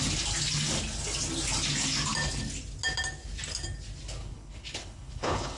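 Metal spoon scraping against a wire strainer and a ceramic plate as fried tofu cubes are pushed off onto the plate, with a few light metallic clinks about three seconds in.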